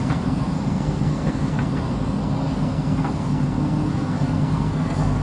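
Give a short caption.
JCB backhoe loader's diesel engine running steadily under load as the machine digs and loads soil.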